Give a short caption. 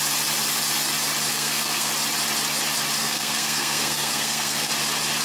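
Engine of farm machinery running steadily.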